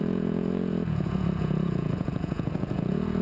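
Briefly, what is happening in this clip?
Honda CRF250R dirt bike's single-cylinder four-stroke engine under way, loud, its pitch rising and falling again and again as the rider works the throttle and gears.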